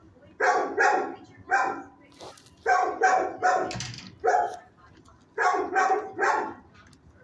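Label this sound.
dog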